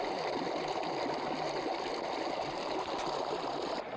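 Small stream of water trickling over rocks into a lake, a steady rush. Its higher hiss cuts out suddenly near the end.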